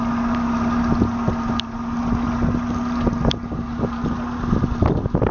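Yamaha outboard motor on the towing boat running with a steady hum, with wind buffeting the microphone. About five seconds in the steady tone ends and rougher wind and water noise takes over.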